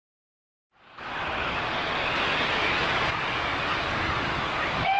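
After a second of silence, the GWR Hall class two-cylinder 4-6-0 steam locomotive is heard working a train as a dense, steady rush of exhaust and running noise. Near the end its whistle starts a steady single-note blast.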